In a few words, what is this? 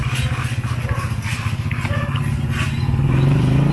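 vehicle engine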